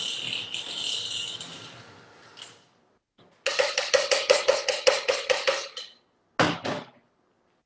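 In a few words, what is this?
hand mixer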